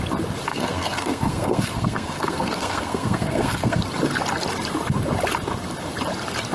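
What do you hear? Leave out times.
Sea kayak being paddled on calm water: a double-bladed paddle dipping stroke after stroke, with drips from the blades spattering the surface, over a haze of wind on the microphone.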